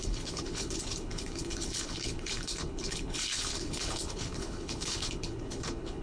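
Trading cards being handled and flipped through by hand: a run of short dry slides and clicks of card stock, with one louder crisp rustle just before halfway.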